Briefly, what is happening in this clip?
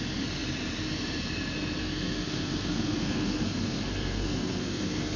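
Rear-engined regional jet's turbofan engines running loud and steady during push-back.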